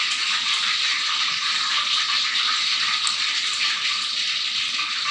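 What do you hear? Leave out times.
A steady, even hissing rush that runs on without a break.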